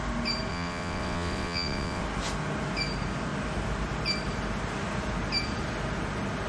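Steady mechanical running of a vacuum induction melting furnace's roughing vacuum pump, pumping the chamber down toward the pressure at which the molecular pump can be started. A short high chirp repeats about every second and a quarter over the hum.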